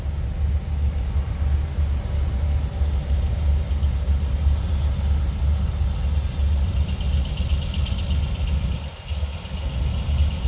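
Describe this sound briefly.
Lead consist of EMD G22U diesel-electric locomotives running under power, a steady deep engine rumble that grows gradually louder as the train draws near.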